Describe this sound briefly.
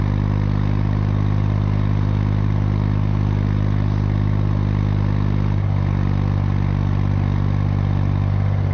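Farm tractor's diesel engine running steadily, heard while disc harrowing.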